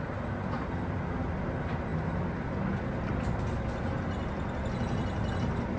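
Route bus driving along a mountain road, heard from inside the cabin: a steady low engine drone mixed with road and tyre noise.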